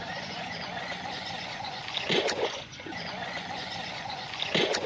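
Water around a fishing kayak: a steady wash of light splashing and rippling, broken by two short, sharp splashy knocks, about two and a half seconds in and again near the end.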